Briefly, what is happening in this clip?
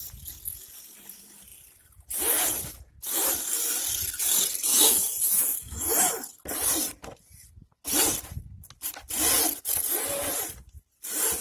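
Electric RC crawler truck driven in repeated bursts of throttle: motor and gear drivetrain whirring, with tyres scrabbling and spraying dirt. The bursts start and stop many times.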